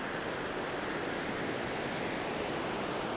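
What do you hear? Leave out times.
Sea surf breaking and washing up a sandy beach.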